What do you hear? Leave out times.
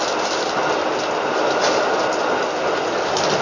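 Interior running noise of a KiHa 85 series diesel express railcar.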